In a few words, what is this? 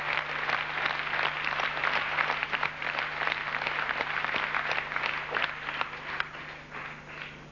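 audience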